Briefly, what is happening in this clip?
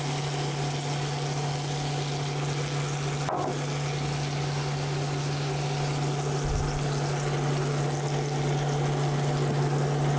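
Chopped green chillies sizzling steadily in hot oil with mustard and cumin seeds in a stainless steel kadhai, a tempering (phodni), over a steady low hum.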